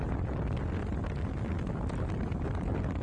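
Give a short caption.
Wind buffeting the microphone of a moving motorcycle, with the bike's engine and tyre noise on the concrete road underneath, steady.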